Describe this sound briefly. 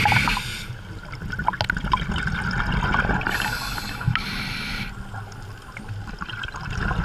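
Scuba diver breathing through a regulator underwater.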